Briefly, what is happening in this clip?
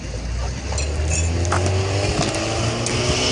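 Hollow concrete blocks being set on a wall: scattered sharp knocks and scrapes. Faint voices and a low hum run underneath.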